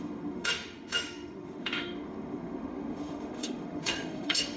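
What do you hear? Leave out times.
Blacksmith's hammer striking a steel scroll on the face of a steel anvil: about ten irregularly spaced blows, each with a short metallic ring.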